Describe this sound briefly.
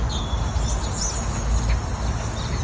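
Small birds chirping and twittering in short high notes, over a steady low rumble.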